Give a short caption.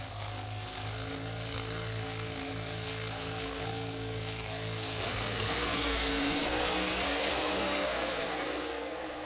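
Drag racing car engines revving hard.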